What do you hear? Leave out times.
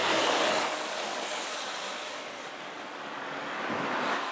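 Two vehicles passing by on the road, with a rushing of tyres and air.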